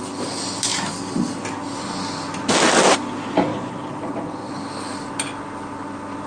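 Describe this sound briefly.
Four-jaw lathe chuck turned by hand while a part is being dialed in.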